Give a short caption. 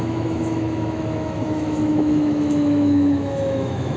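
Inside a 1998 GolAZ-AKA-5225 articulated city bus under way: the Mercedes-Benz OM447hLA diesel drones low.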